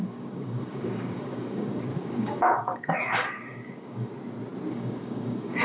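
A man's short, sharp breaths: one about two and a half seconds in and another at the very end, as he noses and tastes a whiskey. Under them is a low, steady room hum.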